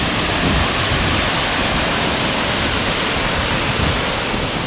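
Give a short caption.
Virje waterfall: a steady, even rush of falling water.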